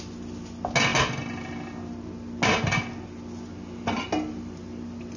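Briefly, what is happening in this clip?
Glass slow-cooker lid clinking and knocking against the crock pot several times as it is handled and lifted off.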